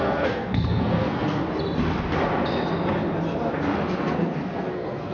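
Squash rally: a squash ball struck by rackets and hitting the court walls, sharp knocks about a second apart. The knocks ring in the court, over a steady murmur of background voices.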